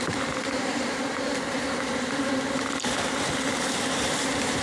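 A colony of local Chinese honeybees humming steadily at a low drone around an open wooden box hive, the colony stirred up by the hive being opened. A few faint clicks are scattered through it.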